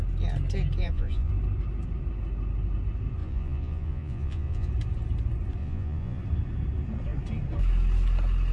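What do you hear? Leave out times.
Steady low rumble of a car's engine and tyres, heard from inside the vehicle as it drives slowly along a paved road.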